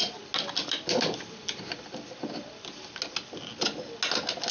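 Small metal clicks and clinks as a steel lathe carriage-stop clamp block is handled and shifted on a steel bar standing in for the lathe bed. They come in a bunch in the first second or so and again near the end.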